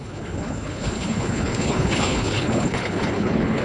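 Outdoor street ambience fading in: a steady rumble of traffic with indistinct voices, and a thin high-pitched tone through the first three seconds.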